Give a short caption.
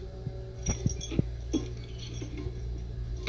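Metal chain links clinking and jangling, with scattered sharp clicks and knocks, as a man in a chained restraint harness moves and handles a metal-framed folding table.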